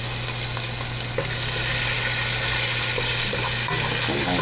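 Chopped garlic and onion sizzling in hot oil in a pan as they are stirred with a wooden spatula, with a few light knocks of the spatula against the pan.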